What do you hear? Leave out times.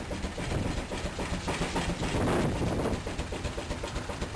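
Steam traction engine running under belt load, driving a threshing machine, with a fast, even beat of exhaust chuffs.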